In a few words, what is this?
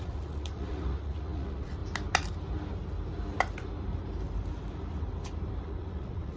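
tin lid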